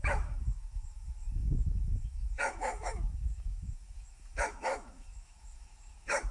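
A dog barking in short bursts: one bark, then groups of two or three barks about every two seconds, eight or so in all.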